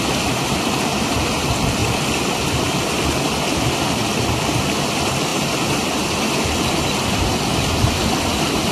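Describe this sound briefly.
Steady rush of water spilling over the stone edge of a small man-made pond.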